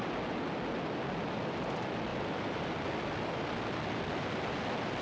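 Falcon 9 first stage's nine Merlin engines at full thrust just after liftoff: a steady, even roar with no breaks.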